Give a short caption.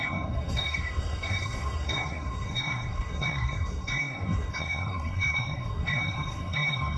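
Amtrak passenger train departing, cab car leading.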